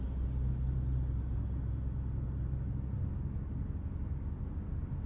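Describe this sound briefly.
The 2020 Maserati Levante GranSport's twin-turbo V6 is heard from the driver's seat through in-ear binaural microphones. It runs steadily under light load.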